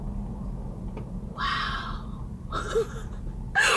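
Two short breathy exhales from a woman, a little past the middle, over a low steady background rumble. Her voice comes in loudly near the end.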